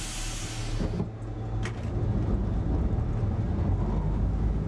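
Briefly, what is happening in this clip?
Lisbon Remodelado tramcar running on street track.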